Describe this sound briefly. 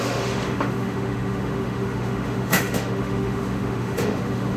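Light knocks and clunks of kitchen handling at a gas range over a steady low electrical hum.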